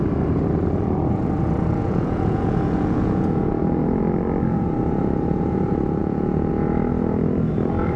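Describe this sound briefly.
Motorcycle engines running steadily at riding speed, the camera bike's own engine mixed with the exhausts of a group of motorcycles riding close around it, over a constant rush of wind and road noise.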